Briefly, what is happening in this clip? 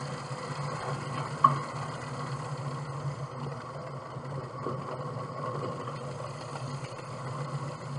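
Light single-engine propeller aircraft's piston engine running steadily at low taxi power, a low drone, with a few sharp knocks.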